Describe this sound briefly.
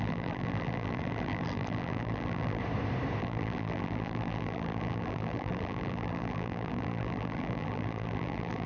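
Cabin noise of a Shinkansen running at speed: a steady rumble and rush with a faint high whine. It grows gradually quieter.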